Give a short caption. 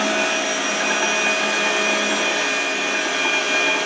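Electric pipe threading machine running steadily while its die head cuts a thread on a GI pipe: an even motor-and-gear whine with several steady tones and no change in level.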